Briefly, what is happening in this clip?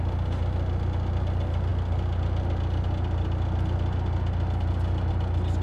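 Narrowboat diesel engine running at low revs, a steady low hum whose note shifts a few times.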